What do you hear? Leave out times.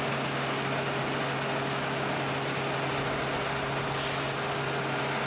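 The Caterpillar 3126B inline-six diesel of a Rogator 1080 sprayer running at a steady speed, with a steady low hum.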